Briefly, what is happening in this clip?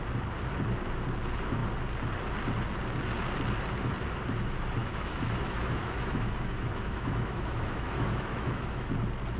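Heavy rain beating on a car's windshield and roof, heard from inside the car: a loud, steady, even rush with a low hum underneath.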